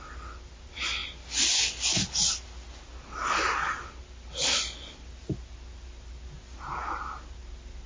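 A sleepy person breathing close to a binaural microphone: several soft breaths and sniffs, with a short cluster of louder breaths about one and a half seconds in and a single small click about five and a half seconds in.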